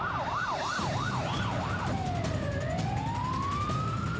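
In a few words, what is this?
siren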